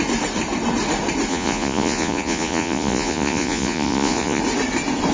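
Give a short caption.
Indian Railways express passenger coaches passing close by at speed: a loud, steady rumble with the wheels clattering over the rail joints.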